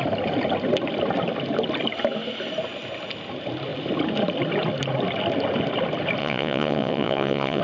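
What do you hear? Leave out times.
Scuba diver breathing through a regulator, picked up underwater.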